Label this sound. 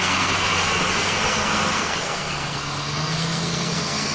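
truck engine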